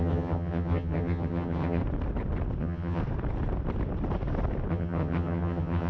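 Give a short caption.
Wind buffeting the microphone of a bonnet-mounted action camera on a moving car: a loud, steady rush with constant gusting flutter, covering the car's own running sound.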